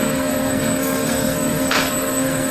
oscillating high-pitched sound of a electric generator that sends interferential current into treated area on patients body. also hum of its cooling fan and conversation of medical staff.